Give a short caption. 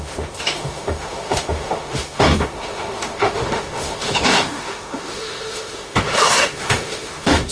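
Kaleido hot foil and die-cutting machine being hand-cranked, feeding a card with foil through its heated roller: a run of small plastic clicks and rattles with a few sharper knocks.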